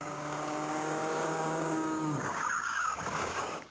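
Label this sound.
go-kart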